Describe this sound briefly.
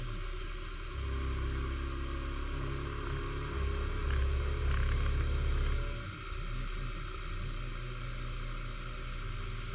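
Milling machine with an end mill cutting a metal block held in a vise.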